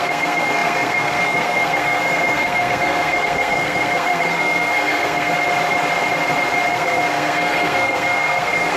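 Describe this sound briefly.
A few clicks.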